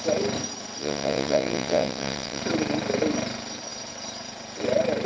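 16mm film projector running, its mechanism making a steady low rattling hum, with muffled voices over it that pause for a moment near the end.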